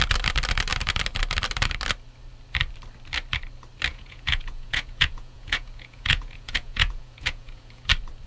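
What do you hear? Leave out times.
Monsgeek M1 aluminum gasket-mount keyboard, stock.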